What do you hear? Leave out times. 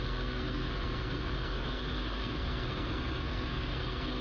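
Piston-engined bushplane's engine and propeller droning steadily in cruise, heard from the cockpit.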